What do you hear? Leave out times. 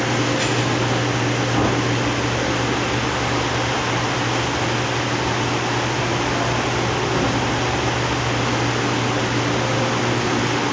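Steady store background noise: a constant low hum and even hiss from ventilation and refrigeration equipment.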